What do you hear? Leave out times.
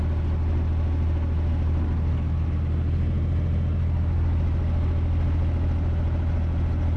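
UTB 445 4x4 tractor's diesel engine running steadily at a constant speed, heard from inside the cab as a strong, even low drone, under load pulling a rotary tiller through garden soil.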